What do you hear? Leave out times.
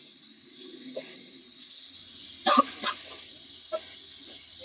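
Pork pieces sizzling as they fry in a pot, with the spatula scraping and tapping against the pot as they are stirred.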